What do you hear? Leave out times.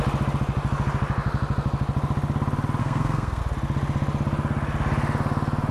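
Royal Enfield Classic 350 single-cylinder engine heard from the rider's seat, running loud with a fast, even exhaust beat as the bike pulls away.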